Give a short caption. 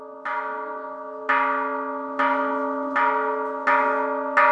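A temple bell struck again and again, the strikes coming faster and faster, each ringing on into the next.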